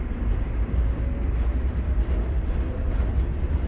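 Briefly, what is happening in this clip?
Tram running along the track, heard from inside the vehicle: a steady low rumble of motors and wheels on rail, with occasional sharp clicks and short rattling stretches.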